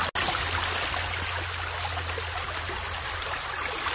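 Shallow mountain stream running steadily over a stony bed. The sound drops out for an instant about a third of a second in.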